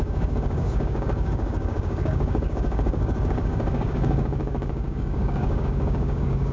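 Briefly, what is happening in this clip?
Steady drone of a small Robinson helicopter's engine and rotor, heard inside the cabin, with a strong low rumble and a constant hum, as it comes in low over the airfield to land.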